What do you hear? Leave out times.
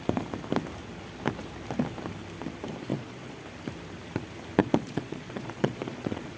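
Steady rain falling on a wet paved road and roadside plants.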